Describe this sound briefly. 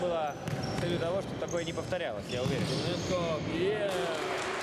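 Indoor futsal play in an echoing sports hall.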